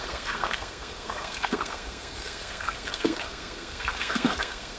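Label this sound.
footsteps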